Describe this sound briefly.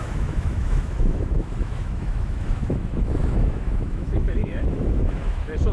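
Strong wind buffeting the microphone in gusts over the rush of waves and churning wake water from a sailboat running downwind in strong wind.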